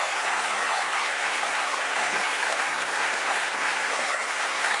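Audience applauding, a steady, dense clapping that holds throughout.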